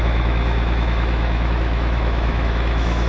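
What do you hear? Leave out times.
Engine of a REO military wrecker truck running steadily as the truck drives, a loud, even low drone heard from on board.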